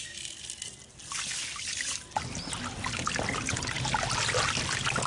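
Thin curry gravy in a large metal pot being stirred with a wooden paddle: liquid sloshing and splashing, getting busier from about two and a half seconds in.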